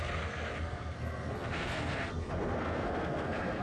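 Heavy wind noise rushing over the microphone of a moving adventure motorcycle, swelling in gusts, over the steady low drone of the bike's engine.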